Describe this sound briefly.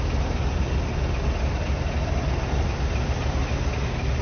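Large truck's diesel engine idling steadily.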